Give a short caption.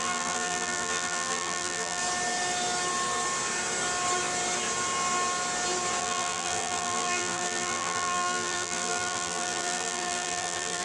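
A 1976 Newman M68 electric planer running steadily, with boards feeding through: a continuous loud machine drone made of several steady whining tones over a strong high hiss.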